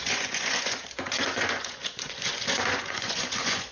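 Plastic sweet packet of Swizzels Drumstick Squashies crinkling continuously as it is handled and tipped to pour the sweets out.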